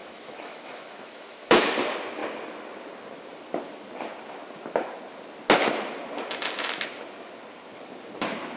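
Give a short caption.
Aerial fireworks bursting.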